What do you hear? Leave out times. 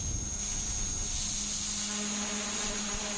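E-flite Blade mCP X micro RC helicopter heard from its onboard camera: the upgraded brushless main motor gives a steady high whine over rotor buzz and rumbling wind on the microphone.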